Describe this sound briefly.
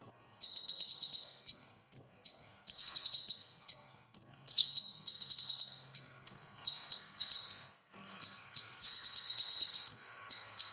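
Male kolibri ninja (Van Hasselt's sunbird) singing.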